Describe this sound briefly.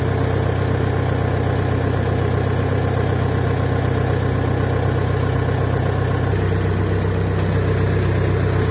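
Narrowboat's diesel engine running steadily at cruising speed. Its note changes abruptly a few times.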